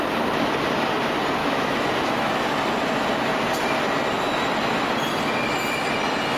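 CRH2B high-speed electric multiple unit rolling past along the platform: a steady, loud rush of wheel-on-rail noise, with faint thin high squeals near the end as the last car goes by.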